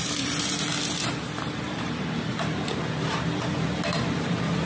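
Stick (arc) welding on a truck's rear axle housing, the arc crackling and hissing, then breaking off about a second in. A few light clicks follow.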